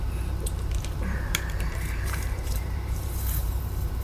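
A person drinking a cold drink: faint sips and swallows with a few small clicks, over a steady low hum.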